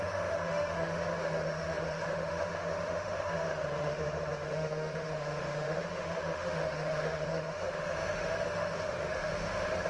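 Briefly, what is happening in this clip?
Steady buzzing hum of a multirotor drone's electric motors and propellers, heard from the camera on the craft itself, its pitch stepping down and up a few times as the motor speeds change.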